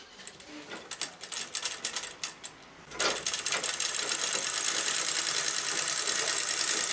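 Sewing machine stitching cloth: a few scattered clicks at first, then about three seconds in it starts running steadily at speed with a fast, even rattle.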